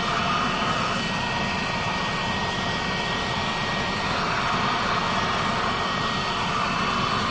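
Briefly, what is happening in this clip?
Philips FC6141 12-volt handheld car vacuum cleaner running steadily with its brush attachment, a continuous motor whine over rushing suction air as it picks up dust from the car floor mat. The airflow sound shifts a little from moment to moment as the nozzle moves over the mat.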